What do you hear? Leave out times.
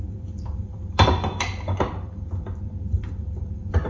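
Limes pressed in a yellow handheld lime squeezer over a small glass jar: irregular clicks and knocks as the press is worked and set down, with juice dripping into the jar.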